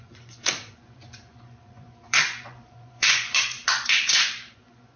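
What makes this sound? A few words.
packing tape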